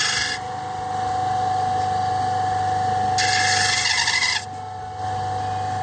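Electric disc sander running with a steady motor hum as small cast resin pieces are pressed against the sanding disc, giving a hissing, rasping grind three times: at the start, about halfway, and near the end.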